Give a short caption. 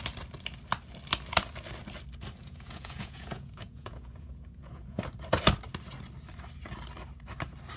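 Packaging of a Bowman Mega Box of baseball cards being torn and crinkled open by hand, with irregular sharp crackles and rustles, as the card packs are taken out.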